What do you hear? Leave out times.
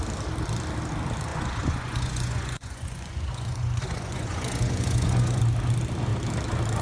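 1972 Chevy K20 plow truck's 350 small-block V8 running as the truck pushes snow with its plow and drives up close.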